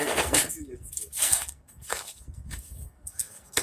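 People's voices making short sounds with no clear words, then a single sharp knock near the end.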